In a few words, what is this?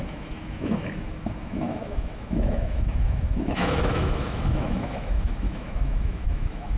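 padel ball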